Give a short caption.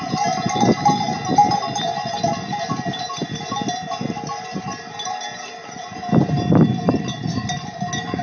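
Bells worn by a passing flock of sheep ringing and clanking without a break, with several brief louder low sounds.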